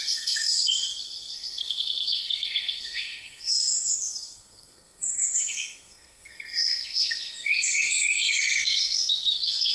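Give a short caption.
Songbirds singing, a near-continuous run of quick, varied chirping and warbling phrases.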